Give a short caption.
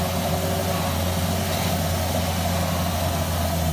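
Old jeep's engine running steadily under way on a rough dirt track, heard from inside the cab.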